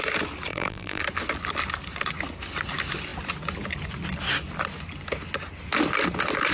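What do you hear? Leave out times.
Puppies nosing and pawing a plastic treat-dispensing puzzle toy: irregular plastic clicks, knocks and rattles.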